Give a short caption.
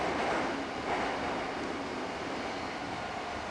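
Odakyu 4000 series electric train heard from inside the car, running through a subway tunnel: a loud, steady rumble of wheels and tunnel noise with some clickety-clack.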